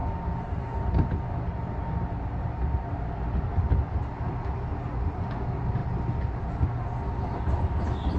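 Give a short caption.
Interior running noise of an AREX airport-railroad commuter electric train moving at speed: a steady low rumble of wheels on rail.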